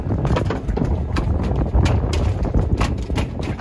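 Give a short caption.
Irregular slaps and knocks on a boat's diamond-plate metal deck, around a freshly landed fish lying there, over a steady low rumble of wind and boat.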